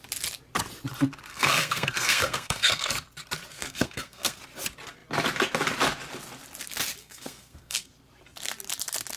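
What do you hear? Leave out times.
Plastic shrink wrap and a foil card pack crinkling and tearing as they are slit and pulled open by hand, in irregular crackling bursts with short pauses.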